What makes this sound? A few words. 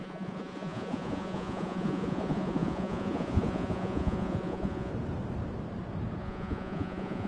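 ocean waves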